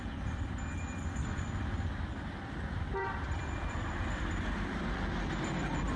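Steady low outdoor rumble, with a single short pitched toot about three seconds in.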